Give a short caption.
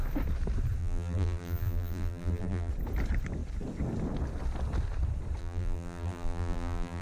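Wind buffeting a helmet-mounted camera's microphone as a mountain bike descends a dirt singletrack at speed, with a constant low rumble from the tyres on the ground and scattered clatters from the bike over roots and bumps.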